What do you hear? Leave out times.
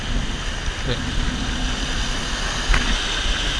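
Ocean waves surging and washing over rocks, with wind rumbling on the microphone.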